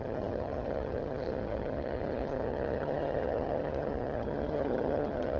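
Steady urban background noise, a continuous low rumble like traffic, with no distinct events.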